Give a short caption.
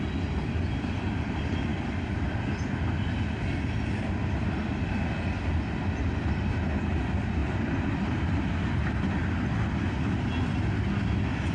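Freight train cars (gondolas, boxcars and a tank car) rolling past on the rails, making a steady low rumble.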